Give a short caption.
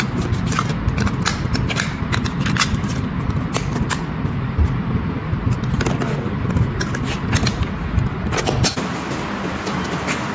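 Sharp plastic clicks and rattles as AA batteries are pressed into a small plastic battery box and the box and its switch are handled.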